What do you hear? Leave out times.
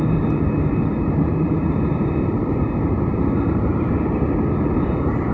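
Steady noise of an airliner's turbofan engines and the rushing air, heard from inside the passenger cabin during the climb after take-off.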